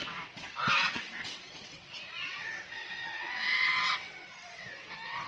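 Domestic geese honking: a string of loud, harsh calls, the strongest about half a second in and a longer stretch of calling through the middle.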